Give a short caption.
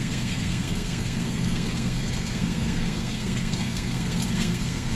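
Bacon sizzling in a stainless steel frying pan: a steady crackling hiss.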